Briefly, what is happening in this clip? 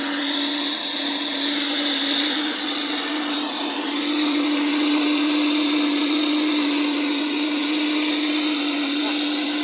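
Brass pressure blowtorch burning with a steady rushing hiss as its flame singes the hair off a goat carcass.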